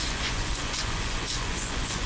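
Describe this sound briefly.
Scissors cutting through a sheet of paper pattern: a run of faint, crisp snips.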